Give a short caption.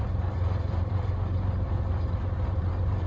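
Farm tractor engine running steadily under way, heard from on board the tractor as a loud, even, low drone.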